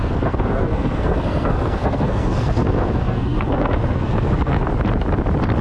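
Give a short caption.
Wind buffeting the microphone in the open cockpit of a 2019 Mazda Miata MX-5 at track speed, over the steady drone of its four-cylinder engine.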